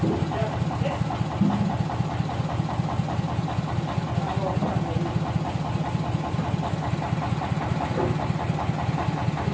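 A sawmill's power engine running steadily at idle, with a fast, even chugging.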